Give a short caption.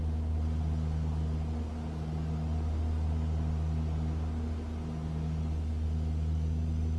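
Twin turboprop engines and propellers of a de Havilland Canada Dash 8-100 droning steadily in the cockpit on final approach, a loud low hum that swells and dips slightly now and then.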